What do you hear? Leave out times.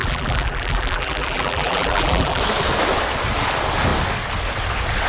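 Small waves washing and breaking on a stony shoreline.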